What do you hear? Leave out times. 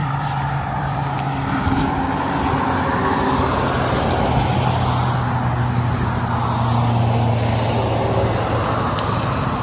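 Road traffic.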